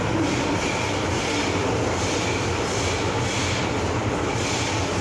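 MTR Island Line M-Train electric multiple unit running at speed, heard from on board: a steady rumble of wheels on rail with a low hum and a hiss that swells and fades about twice a second.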